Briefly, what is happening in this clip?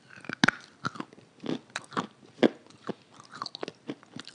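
Close-miked biting and crunchy chewing of a dry, crumbly grey block, many irregular sharp crackles and crunches.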